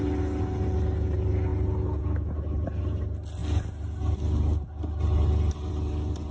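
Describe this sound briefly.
A boat's engine running steadily: a deep rumble with a steady hum above it, over wind and water noise.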